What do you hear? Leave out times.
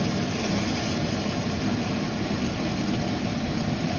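Tap water pouring in a steady stream into a stainless steel stockpot.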